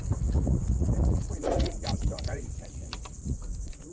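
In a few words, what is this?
insects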